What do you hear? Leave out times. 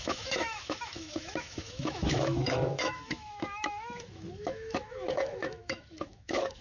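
A spatula stirring and scraping a thick onion-tomato masala with ground coconut paste in a hot pan, with many sharp clicks of the spatula against the pan.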